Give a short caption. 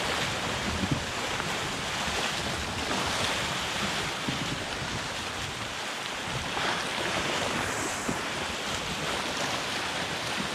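Fast-flowing river water in full flood rushing past, a steady hiss, with wind buffeting the microphone.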